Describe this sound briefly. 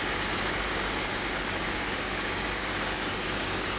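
Miniature wheat thresher running steadily while threshing wheat, its belt-driven drum and motor giving a constant low hum under a dense mechanical noise.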